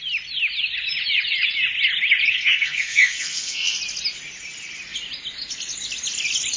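Many small songbirds chirping and twittering together, a dense chorus of quick high chirps, a little quieter in the middle.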